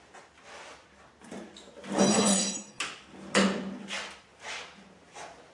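Handling sounds of a welder putting on a welding helmet and leather welding gloves: rustling and soft knocks, with a loud short squeak about two seconds in and a sharp knock about a second later.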